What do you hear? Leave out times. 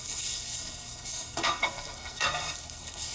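Pork chops sizzling steadily as they fry in a pan.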